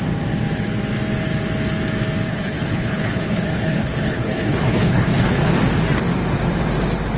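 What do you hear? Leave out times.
Airbus A330-200 cabin noise in flight.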